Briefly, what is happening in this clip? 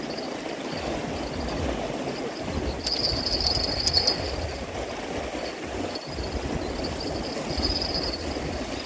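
Steady rushing outdoor noise over a low, uneven rumble.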